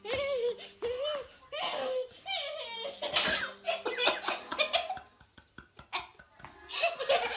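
A small child giggling and laughing in short bursts, with a quieter lull a little past the middle.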